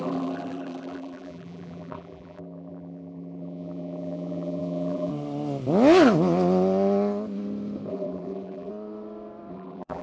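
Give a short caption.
Sports cars and sport motorcycles passing at speed one after another, about half a dozen times. Each engine revs up and down through the corners, and its pitch drops sharply as it goes by.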